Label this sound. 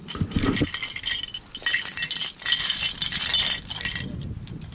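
climbing gear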